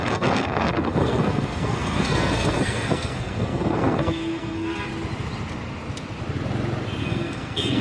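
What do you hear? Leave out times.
Runner Kite 100cc motorcycle engine running under way, with wind and road noise between stretches of steady engine note.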